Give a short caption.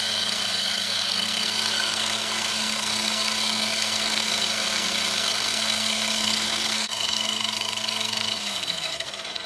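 Benchtop mini milling machine running steadily with its spindle at about 2,900 rpm while an end mill cuts grooves into a metal plate: a constant motor hum with a high whine.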